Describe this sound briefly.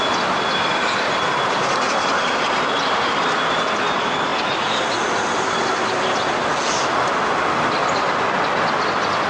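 Steady city background noise: a constant hum of distant traffic.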